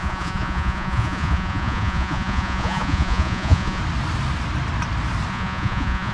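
Continuous road traffic noise: cars passing steadily with a deep low rumble. A few faint clicks near the end.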